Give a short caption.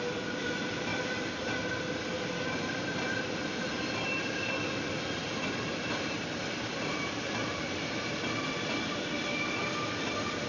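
Freight train of empty double-deck car-transport wagons rolling past at slow speed.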